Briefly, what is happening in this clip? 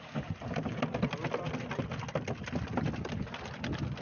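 Working noise on a small fishing boat with a net aboard: a low steady rumble under many quick clicks and knocks, with no single sound standing out.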